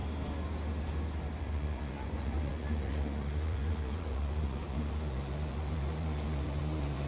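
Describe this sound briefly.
LHB passenger coaches rolling slowly past along a platform with a steady low rumble as the train comes in to stop.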